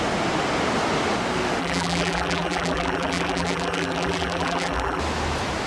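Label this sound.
ocean surf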